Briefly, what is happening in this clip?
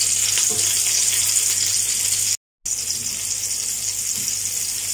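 Flour-coated meat cutlets sizzling steadily in hot sunflower oil in a frying pan, with a few light scrapes of a fork turning them.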